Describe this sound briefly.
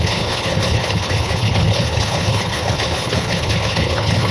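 Wilesco D141 toy live-steam engine running steadily under pressure, driving its overhead line shaft and belt-driven workshop models in a continuous, even mechanical whirr and clatter.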